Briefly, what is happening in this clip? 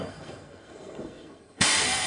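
Inside a Keikyu 1500 series electric train: a low rumble with a few faint clicks.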